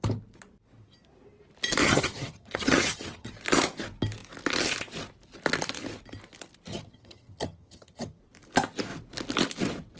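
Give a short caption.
Hands squeezing and stretching soft pink slime, giving irregular squishy pops and crackles as air pockets burst.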